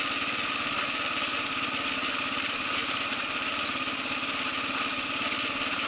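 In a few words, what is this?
motorcycle engine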